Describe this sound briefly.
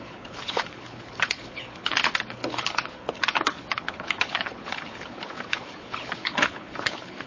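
Aluminium foil pan crinkling and crackling as gloved hands toss raw chicken wings in seasoning.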